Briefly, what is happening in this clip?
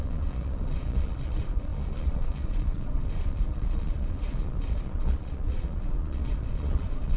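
2002 MCI D4500 diesel coach under way: a steady, loud low rumble of engine and road noise, with faint clicks and rattles over it.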